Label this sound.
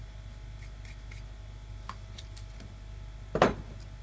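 file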